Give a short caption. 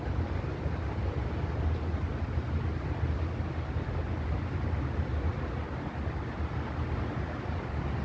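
Steady low rumble and hiss of wind buffeting the microphone on an open-air elevated platform, unbroken and without any distinct event.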